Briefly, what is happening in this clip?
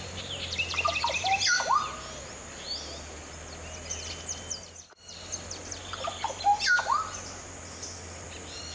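Caciques calling.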